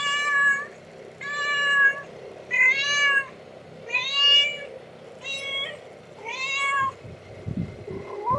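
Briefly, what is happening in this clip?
Ten-day-old kittens mewing.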